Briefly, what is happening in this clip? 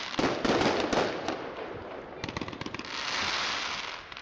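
Aerial firework shells bursting one after another.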